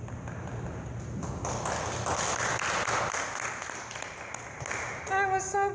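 Rustling handling noise on a headset microphone as it is fitted, with a run of about ten sharp, evenly spaced handclaps, about three a second, in the second half. A woman's voice starts just before the end.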